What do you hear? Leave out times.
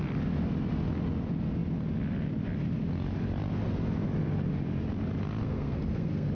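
Engines of a large pack of dirt bikes and ATVs running together on the road, a steady droning mix of many motors.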